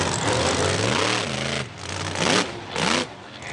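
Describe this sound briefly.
Mega mud truck's engine revving hard, its pitch climbing and falling again and again as the throttle is worked.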